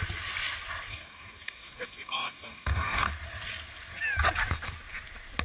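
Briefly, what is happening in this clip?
Handling rumble and knocks on a handheld camera over flowing river water.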